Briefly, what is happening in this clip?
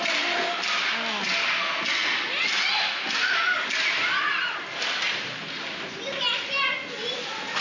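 Youth ice hockey play in an indoor rink: repeated sharp clacks and thuds of sticks, puck and boards, with children's voices shouting and calling.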